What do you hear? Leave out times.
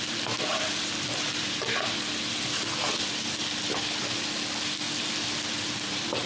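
Boiled potato pieces frying with chilli flakes in hot oil in a non-stick wok. The oil sizzles steadily while a wooden spatula stirs and tosses the potatoes, with irregular scrapes and knocks against the pan.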